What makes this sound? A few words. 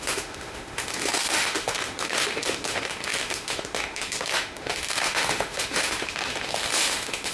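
plastic packaging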